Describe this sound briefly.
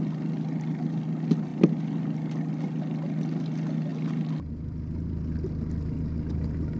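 Boat's outboard motor running steadily at trolling speed.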